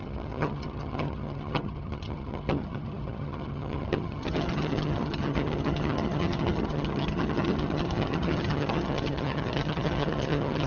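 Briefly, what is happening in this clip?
Heavy rain falling on a car, with low thunder rumbling.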